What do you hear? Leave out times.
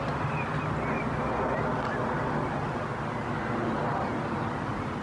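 Outdoor garden background: a steady, even hiss and low rumble.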